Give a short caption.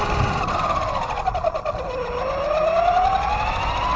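Axial Yeti XL RC truck's electric motor and drivetrain whining as it drives on pavement, the pitch rising and falling with its speed, over a low rumble from the tyres.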